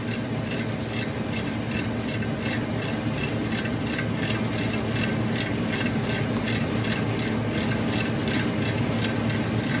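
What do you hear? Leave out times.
Ratchet service wrench clicking rapidly and evenly as it turns a king valve stem inward, over a steady machinery hum.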